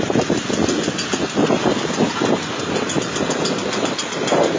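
Motorcycle engine running steadily under load, driving a Persian wheel well.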